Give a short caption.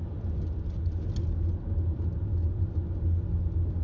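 Steady low rumble of a car driving, heard from inside the cabin: road and engine noise at an even level with no change in speed.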